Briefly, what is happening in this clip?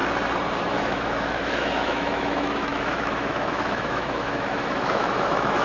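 Helicopter flying low overhead.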